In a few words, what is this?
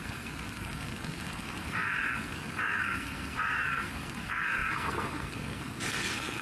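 crow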